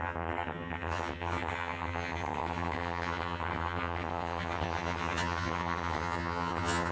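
Steady road traffic noise; in the second half, a few short sharp crackles of the plastic nursery bag around an olive sapling being handled.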